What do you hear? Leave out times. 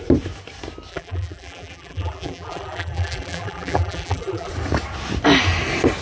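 Rustling and a few sharp knocks as a lace-up leather boot is pulled on and handled close to the microphone.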